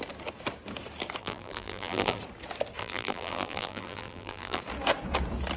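Plastic snack pouches crinkling and rustling as they are handled and lifted out of a cardboard gift box, in an irregular run of crackles.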